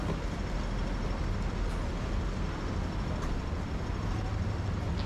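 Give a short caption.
Steady city street traffic noise: a continuous low rumble of road vehicles, with voices of passers-by mixed in.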